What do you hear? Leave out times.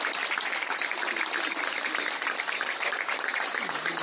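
A roomful of people applauding steadily, with a few voices heard among the claps.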